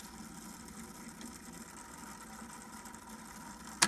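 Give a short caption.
Sony TC-188SD cassette deck's mechanical piano-key transport.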